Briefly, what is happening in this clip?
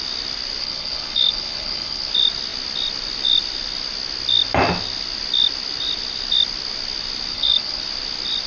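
Crickets chirping: a steady high trill with short chirps scattered irregularly over it, faint throughout. A few brief sharp clicks and knocks stand out over it.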